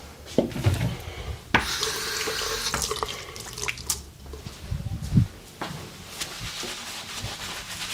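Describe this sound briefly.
Fingers scrubbing a lathered scalp.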